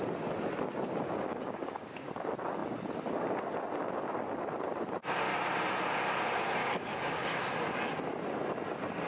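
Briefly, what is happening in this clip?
Wind rushing over the microphone and road noise from a moving golf cart.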